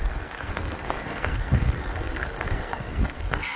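Bicycle rolling along a loose gravel road: tyres crackling over the stones with many small clicks, under a low rumble of wind on the microphone. It cuts off suddenly near the end.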